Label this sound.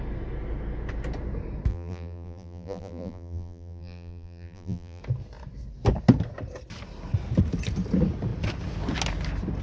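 power tool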